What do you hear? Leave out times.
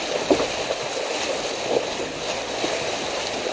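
Water splashing and rushing around the front tyre of a Mitsubishi Pinin as it wades through a shallow, rocky river.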